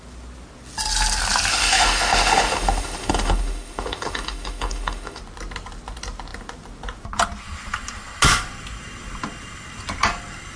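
Thin custard mixture of milk, egg yolks, sugar and flour pouring from a glass bowl into an enamel saucepan for a few seconds, followed by faint crackling and scattered clicks, then a few sharp knocks, the loudest a little past the middle.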